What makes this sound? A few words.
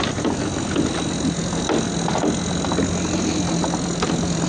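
footsteps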